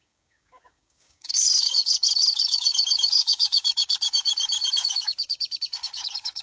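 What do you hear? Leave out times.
Red-billed hornbill calling.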